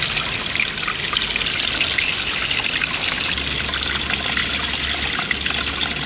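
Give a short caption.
A thin stream of water trickling out of a drainage pipe and splashing onto rocks.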